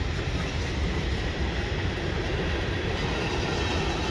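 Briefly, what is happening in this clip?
A freight train's hopper and autorack cars rolling past: a loud, steady rumble of steel wheels on the rails, with clattering from the cars.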